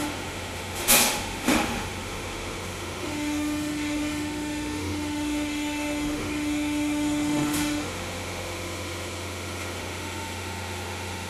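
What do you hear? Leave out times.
A CNC press brake running with a steady hum.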